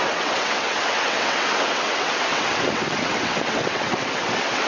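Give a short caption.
Whitewater river rapids rushing and churning steadily around an inflatable raft running through them.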